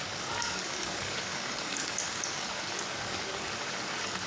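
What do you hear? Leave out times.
Mint-and-gram-flour kababs deep-frying in hot oil in a kadai: a steady sizzle of bubbling oil, with a few light clicks.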